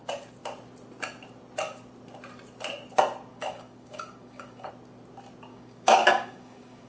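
Irregular clicks and knocks of a spatula against a small plastic food-processor bowl as dressing is scraped and poured out of it, about one or two a second. A louder clatter comes about six seconds in.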